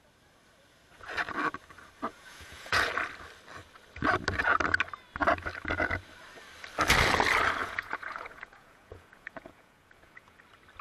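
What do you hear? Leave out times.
Water splashing and sloshing in several irregular bursts.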